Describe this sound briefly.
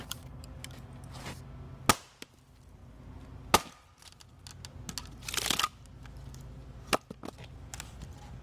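Splitting maul chopping into logs on a chopping block.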